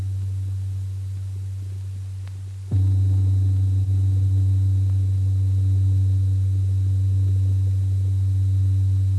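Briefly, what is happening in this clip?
A low, steady drone tone with a few overtones.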